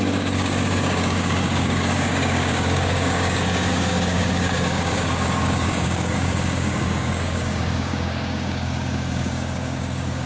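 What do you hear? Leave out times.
Massey Ferguson 7250 tractor's diesel engine running steadily under load as it drives a rotavator puddling a flooded paddy.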